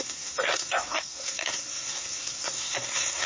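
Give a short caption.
A palm harvesting chisel jabbing and scraping into the fibrous stalk of an oil palm fruit bunch, about half a dozen strokes at irregular spacing, the first the longest.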